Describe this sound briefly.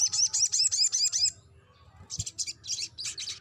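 Olive-backed sunbird singing.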